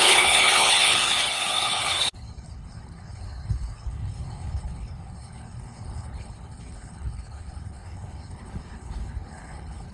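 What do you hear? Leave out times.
Handheld power saw cutting through a pressure-treated board for stair stringers.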